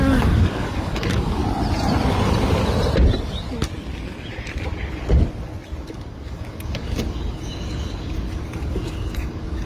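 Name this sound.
car door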